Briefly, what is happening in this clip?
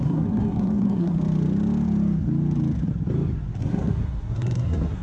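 ATV engines running under load as an orange ATV tows a mud-stuck Can-Am Outlander XMR 1000 out of a deep mud hole on a strap.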